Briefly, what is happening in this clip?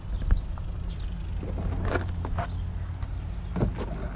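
Plastic retaining clips of a 2014 Dodge Durango's liftgate tail-light panel snapping loose as the panel is pried and pulled free.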